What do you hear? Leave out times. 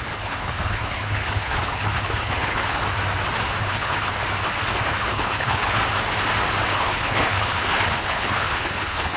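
A steady hiss with a low hum beneath it, unchanging throughout: machine-shop background noise.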